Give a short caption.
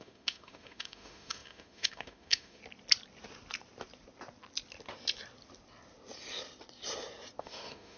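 Close-miked eating sounds: a mouthful of namul bibimbap being chewed, with many sharp, irregular clicks, and a wooden spoon mixing rice and vegetables in a wooden bowl.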